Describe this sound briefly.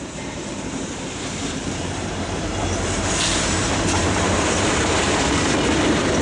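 CSX freight train led by a GE ES40DC diesel locomotive approaches with its engines rumbling. Its multi-note horn sounds the grade-crossing signal: two long blasts, short ones.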